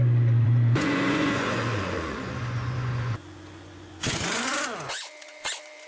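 A loud steady mechanical hum stops abruptly after about a second and a half, giving way to a noisier machine sound that winds down. About four and a half seconds in, a large pneumatic impact wrench rattles in a short burst on a bolt of the roller drum's frame, followed by several sharp knocks.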